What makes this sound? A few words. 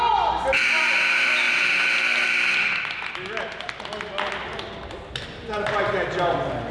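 buzzer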